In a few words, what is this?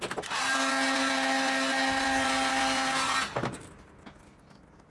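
heat gun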